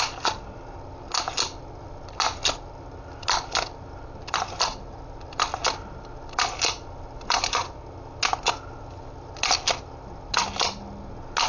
Sound effects > Objects / House appliances
A spinning face toy.